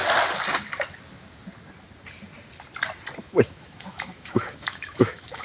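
A cast net landing on shallow creek water with a splash, followed by scattered small drips and plops as the wet net is hauled back up out of the water.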